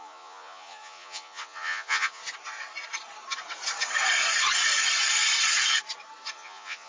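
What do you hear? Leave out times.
A hand file scraping along the curved edge of a wooden form, working it down to a marked line.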